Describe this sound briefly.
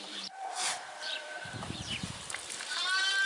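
Lamb bleating.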